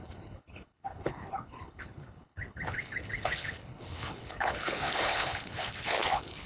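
Small birds chirping faintly. From about three seconds in, leafy black locust branches rustle close by, with a few sharp twig cracks; the loudest crack comes about six seconds in.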